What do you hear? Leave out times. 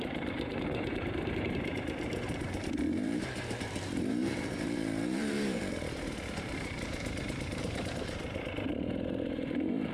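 Dirt bike engine heard close up from on the bike, revving up and down over and over as it is ridden over rough off-road ground, its pitch rising and falling with each opening of the throttle.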